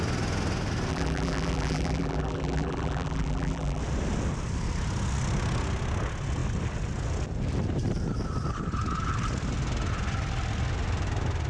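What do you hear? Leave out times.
Go-kart engine running steadily at speed, picked up by a camera mounted on the kart.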